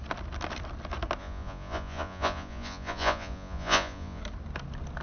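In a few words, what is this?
plastic packaging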